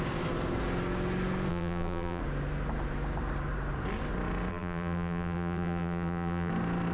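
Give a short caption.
Straight-piped Ford Mustang GT's 4.6-litre V8 running loud and steady at highway speed, heard from inside the car. Its note steps up and down a few times with changes in throttle.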